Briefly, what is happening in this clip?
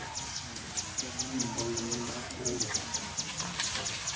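Outdoor forest ambience.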